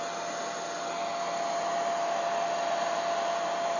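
Handheld hair dryer running steadily: an even rush of air with one steady whine over it, used to heat tinting film on a car tail-light lens so the film softens and sticks.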